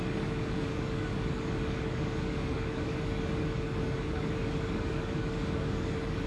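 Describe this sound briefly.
Boeing 757 cabin noise in flight: the steady rush of jet engine and airflow heard at a window seat.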